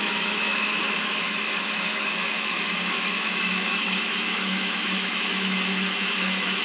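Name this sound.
stand mixer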